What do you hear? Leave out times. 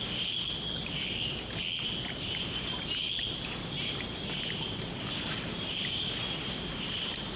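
Rainforest insect chorus, a steady high-pitched buzz.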